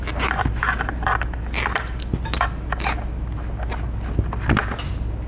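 Plastic-insulated wires and connectors of a car remote-starter wiring harness being handled and twisted, giving irregular crackles, rustles and small clicks.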